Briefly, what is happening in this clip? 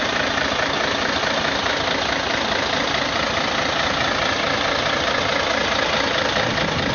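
Mercedes-Benz Actros 3241 concrete mixer truck's V6 diesel engine idling steadily, with a steady mid-pitched whine running over the rumble.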